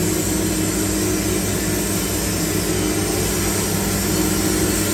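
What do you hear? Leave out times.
Wood-Mizer LT70 Wide sawmill running steadily, its engine driving the bandsaw blade through a cedar log.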